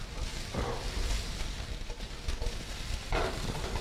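Diced chicken frying in a skillet, sizzling as it is stirred and tossed, with little moisture left in the pan so the chicken is browning. A single sharp clack of pan or utensil about three seconds in.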